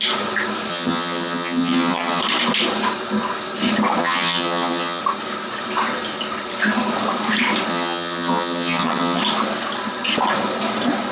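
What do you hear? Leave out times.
Water running into a bathroom sink while hands scoop and splash it onto the face, with irregular splashes throughout, as soap cleanser is rinsed off.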